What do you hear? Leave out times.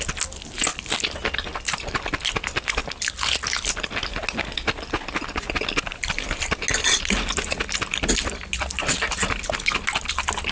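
Close-miked eating sounds: chewing mouthfuls of spicy noodles and biting into a battered cauliflower pakora, with many small mouth clicks throughout.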